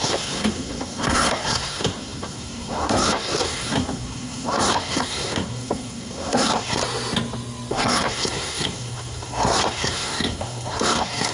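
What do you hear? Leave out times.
DTI 5000 automatic screwfeeding and screwdriving system at work.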